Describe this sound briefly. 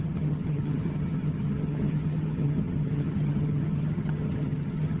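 Steady low drone inside the cabin of an Airbus A350-900 taxiing on the ground, its Rolls-Royce Trent XWB engines running at taxi power, with a faint steady hum in the noise.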